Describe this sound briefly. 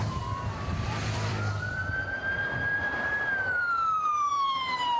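Convoy motorcycles and cars driving past with a steady noisy rush.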